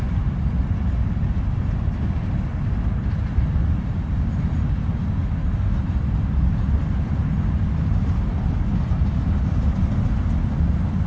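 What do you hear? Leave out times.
Freight train's covered hopper cars rolling past at close range: a steady, loud, low rumble of steel wheels on the rails that does not change.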